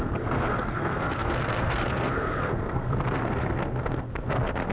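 Strong wind buffeting the microphone of a camera on a sea kayak's deck, over breaking surf and water splashing around the hull and paddle as the kayak runs in through the waves.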